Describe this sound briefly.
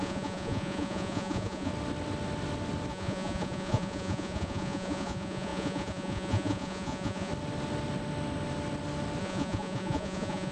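Skywalker RC plane's electric motor and propeller running steadily in flight, heard from the onboard camera over dense rushing wind.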